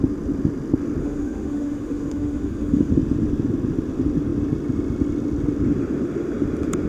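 Recirculating aquaculture system's water pump running: a steady hum over a low rumble, with small irregular crackles.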